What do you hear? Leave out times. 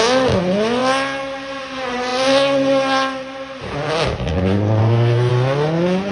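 Rally car engines revving hard and dropping back again and again as the cars drift, with some tyre squeal. The sound comes in several short clips from different cars, with sudden breaks between them.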